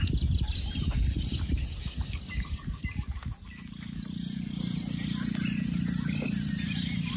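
Lakeside nature ambience with repeated high chirping calls and scattered low knocks. About three and a half seconds in, it changes abruptly to a steady low hum under a steady high buzz.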